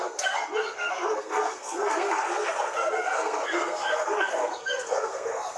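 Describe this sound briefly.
Many dogs barking and yipping at once: a dense, continuous chorus of short overlapping barks.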